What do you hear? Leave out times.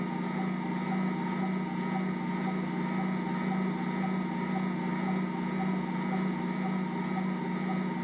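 Ankarsrum Assistent Original stand mixer running steadily at fairly high speed, its rotating bowl driving a 1 kg batch of bread dough against the roller with a steady hum. The machine is kneading the heavy dough easily, without strain.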